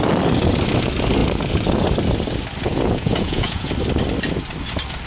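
Zetor tractor engine idling, growing gradually quieter.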